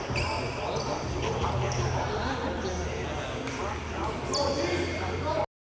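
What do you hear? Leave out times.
Echoing gym ambience of players' and spectators' voices, with a basketball bouncing on the hardwood court and a few short, high-pitched squeaks.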